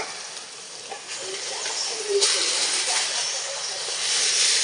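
Outdoor forest background: a steady high hiss that grows louder about two and a half seconds in, with a few faint short chirps underneath.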